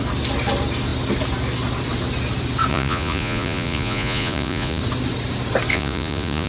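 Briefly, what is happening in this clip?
Hobby side cutters snipping plastic parts off a model kit's runner: scattered sharp plastic clicks at irregular intervals, over a steady low hum.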